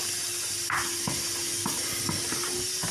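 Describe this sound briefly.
A spoon stirring a thick yogurt and tomato-paste marinade in a plastic bowl: irregular clicks and taps of the spoon against the bowl.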